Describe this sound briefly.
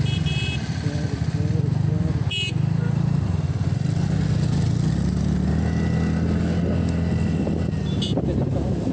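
TVS NTorq 125 scooter's single-cylinder engine running under way, its pitch rising and falling with the throttle.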